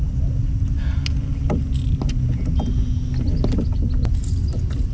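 Wind rumbling on the microphone of a kayak-mounted camera, with a steady low hum that fades near the end and scattered sharp clicks and knocks while a bass is reeled in and landed over the side of the kayak.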